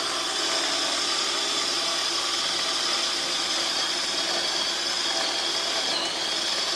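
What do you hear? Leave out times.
Small electric food processor running steadily, its blade churning a thick, sticky banana and peanut-butter mixture.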